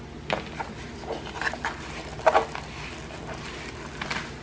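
A rolled diamond-painting canvas in clear plastic wrap being handled and unrolled, making a few scattered soft crinkles and rustles.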